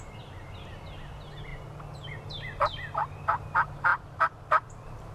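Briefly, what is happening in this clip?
Wild turkey hens calling.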